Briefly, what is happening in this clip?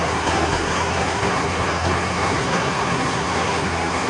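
Crop Star NSG 930 combine harvester running while harvesting paddy, its engine and threshing machinery making a loud, steady low drone.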